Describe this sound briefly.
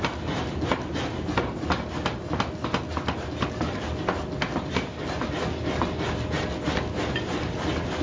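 Mechanical power hammer striking a glowing hot iron piece held in tongs on its anvil: rapid, evenly repeated blows that carry on without a break, over a steady machine hum.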